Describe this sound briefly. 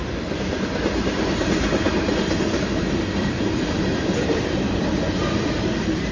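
Freight cars of a long train rolling past at a grade crossing: a steady rumble of steel wheels on the rails.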